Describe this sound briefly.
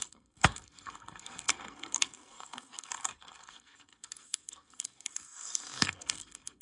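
Plastic wrapping and printed paper packaging crinkling and tearing as small toy pieces are unwrapped by hand, with scattered clicks of hard plastic parts being handled.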